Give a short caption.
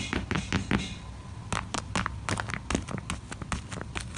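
Fingers and nails handling small fidget-board items on a cardboard board: runs of quick clicks and taps, scratches and crinkles. They include a plastic box's snap cap being opened and stick-on plastic gem stickers being tapped and scratched.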